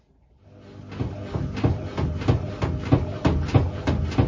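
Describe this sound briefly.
Hotpoint WMA64 front-loading washing machine in its wash tumble, with a brand-new drive motor. The motor hums steadily while the drum turns.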